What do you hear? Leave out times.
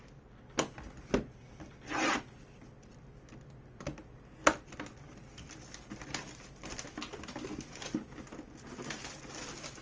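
Clear plastic shrink wrap being torn and peeled off a cardboard box, crinkling, with scattered sharp crackles and taps.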